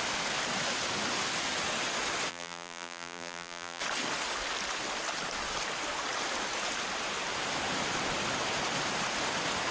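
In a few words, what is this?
sea waves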